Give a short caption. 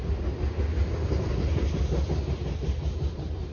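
Steel wheels of loaded-line coal hopper cars on a CSX freight train rolling past at speed.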